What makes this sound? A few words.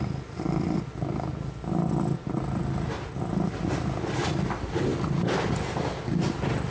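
cat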